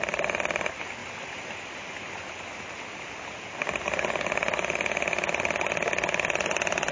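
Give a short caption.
Homemade diaphragm air pump running: a small brushed DC motor drives a crank and connecting rod against a diaphragm with a fast, steady mechanical rattle.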